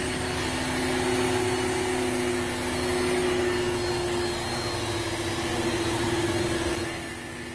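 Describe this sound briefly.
Hoover Supremacy canister vacuum cleaner running, its powered nozzle working over carpet.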